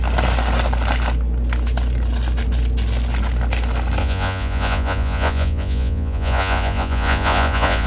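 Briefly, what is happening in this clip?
Small plastic bags of diamond-painting drills crinkling as they are handled and sorted.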